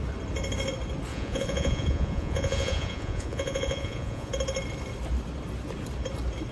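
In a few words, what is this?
crossing signal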